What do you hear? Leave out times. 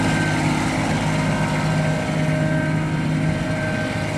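Kubota B2630 compact tractor's three-cylinder diesel engine running steadily as the loader-backhoe tractor drives along.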